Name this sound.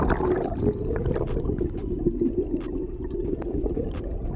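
river water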